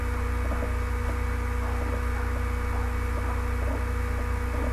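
Steady low electrical hum with a faint higher steady tone, and no other clear sound.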